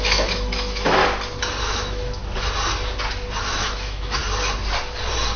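Hand-tool work on a bicycle part: a series of rasping, scraping strokes, roughly one every half to one second, over a steady low hum.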